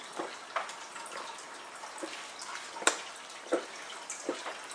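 A person chugging soda straight from a two-liter plastic bottle. The liquid and air glug in the bottle with gulps at irregular intervals of about half a second to a second. There is one sharper click about three seconds in.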